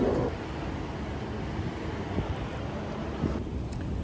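Steady rushing background noise of a large train station hall. A pitched hum in the first half second stops abruptly.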